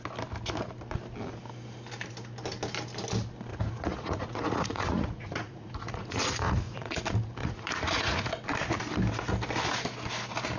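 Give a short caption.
A trading-card box being unwrapped and handled: plastic wrapping crinkling and tearing, with irregular clicks and taps from the box.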